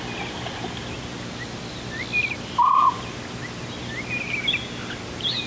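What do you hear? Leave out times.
Wild birds calling.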